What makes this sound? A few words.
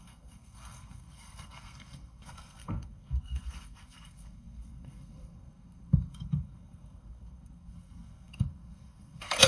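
ice cubes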